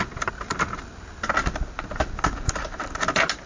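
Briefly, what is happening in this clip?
Hands taking screws and a metal mounting plate off the plastic back of an LCD monitor.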